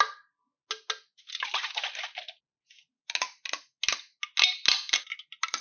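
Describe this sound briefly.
Clicks and taps of soda cans and bottles being handled.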